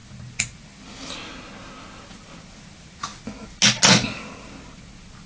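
Small scissors snipping off the tying thread at the head of a finished fly after the finishing knot, with sharp clicks: one under half a second in and a louder pair close together about three and a half seconds in.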